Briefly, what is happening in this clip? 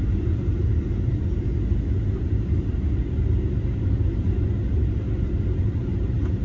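Steady low rumble of an airliner's engines and rushing air heard inside the passenger cabin during the approach to landing, with a faint steady high whine over it.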